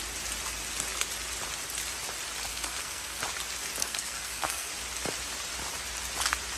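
Light rain falling steadily through the woods, with irregular sharp ticks of single drops landing close by.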